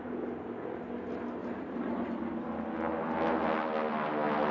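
Formation of five North American T-6/SNJ Texans passing overhead, their nine-cylinder Pratt & Whitney R-1340 radial engines and propellers running with a steady pitched drone. The sound grows louder about two and a half seconds in as the formation comes overhead.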